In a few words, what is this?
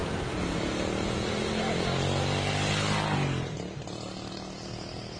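road traffic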